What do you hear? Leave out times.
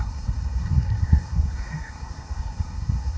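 Wind buffeting the microphone as an uneven low rumble.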